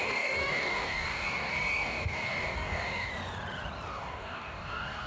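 JLB Racing Bison electric RC truggy's motor and gears whining as it drives off. The high whine holds its pitch, drops about three and a half seconds in, then climbs a little near the end, growing fainter as the truck gets farther away. A short tap comes about two seconds in.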